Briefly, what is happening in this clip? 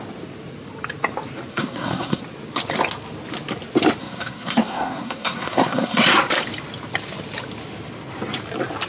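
Footsteps of rubber boots through wet mangrove mud, with irregular sharp clicks and knocks.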